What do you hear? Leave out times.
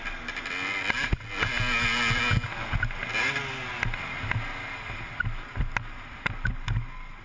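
Dirt bike engine ridden hard on a motocross track, its pitch rising and falling again and again as the throttle is worked through the corners and straights.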